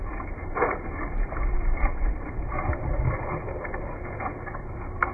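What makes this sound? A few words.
wind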